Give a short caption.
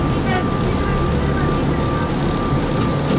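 Interior of a Neoplan USA AN459 articulated diesel transit bus under way: the engine and drivetrain run with a steady low hum, and a faint steady high tone runs above it.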